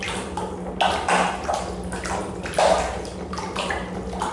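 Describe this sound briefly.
Water splashing and churning in a plastic tub, stirred up by a homemade pulse drive.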